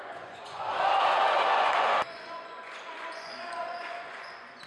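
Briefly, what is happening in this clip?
Live gym sound from high school basketball games: a basketball bouncing on a hardwood court under the chatter of spectators and players in a large echoing hall.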